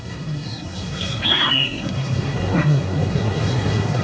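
A few short, high animal calls with gliding, falling pitch, about a second or two in, over a steady low outdoor background.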